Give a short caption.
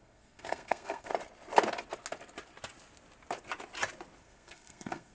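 Off-camera rummaging while hunting for a box of staples: scattered rustles and small knocks of things being handled.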